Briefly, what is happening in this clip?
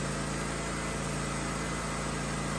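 Wood-Mizer LT15 band sawmill running steadily as it saws through a log, its motor holding an even pitch.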